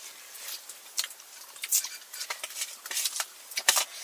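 Eating sounds: chewing and biting, with scattered small clicks and rustles and a couple of sharper clicks about one and a half and three and a half seconds in.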